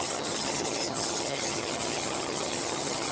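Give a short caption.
Stainless steel plate being scrubbed by hand while dishwashing: a steady rubbing sound.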